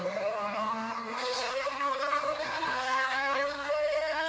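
A 2010 Formula 1 car's V8 engine running loud, its pitch climbing steadily and smoothly throughout.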